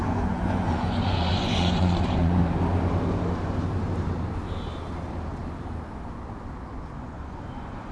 Traffic on Avenida Las Torres after two years of recording during COVID-19 in phase 2 in León, Guanajuato. Mexico. In front of the Plaza Mayor shopping center.
I made this recording on june 9th, 2022, at 5:33 p.m.
I used a Tascam DR-05X with its built-in microphones and a Tascam WS-11 windshield.
Original Recording:
Type: Stereo
Esta grabación la hice el 9 de junio 2022 a las 17:33 horas.